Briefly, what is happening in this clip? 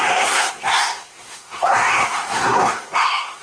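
Two dogs playing together, growling and barking in about four bursts.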